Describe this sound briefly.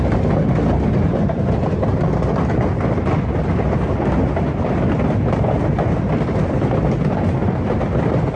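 Hail pelting the patio's metal roof: a loud, dense, steady rattle of countless small impacts.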